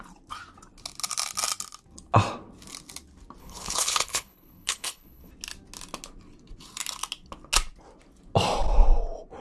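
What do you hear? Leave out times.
Close-miked biting and chewing of peeled raw sugar cane: the fibrous stalk crunches and tears between the teeth in irregular bursts of crackling, with short pauses between bites.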